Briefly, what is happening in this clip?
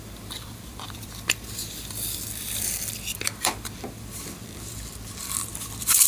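Scattered handling sounds of plastic slime containers and craft materials: short clicks, taps and crinkling rustles.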